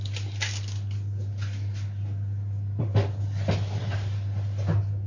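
A metal baking tray being handled and set into the oven: a few light knocks and clatters about three to five seconds in, over a steady low hum.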